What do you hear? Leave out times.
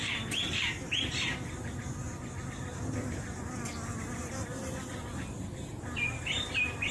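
A bee buzzing faintly around flowering amaranth, with two short runs of bird chirps.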